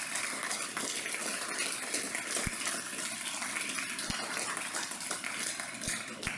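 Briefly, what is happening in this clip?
An audience applauding: a dense, steady patter of many hands clapping.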